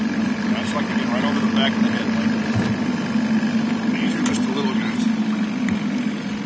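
Small outboard motor running steadily at a low, even speed, with faint voices over it.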